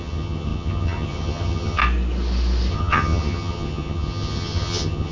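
A spoon scraping and spreading thick fudge in a glass baking dish, with two sharp taps against the glass about one and a half and two and a half seconds in and a fainter one near the end, over a steady low hum.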